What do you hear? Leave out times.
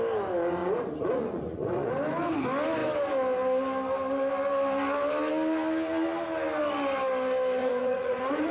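Sport quad's engine held at high revs, the pitch wavering as the rider spins it on asphalt.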